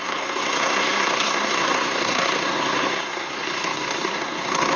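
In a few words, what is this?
petrol engine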